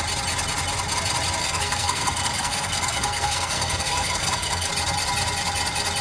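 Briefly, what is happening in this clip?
Small electric motor driving a Meccano gear train, running steadily: a continuous mechanical whir of meshing brass gears with a steady high whine.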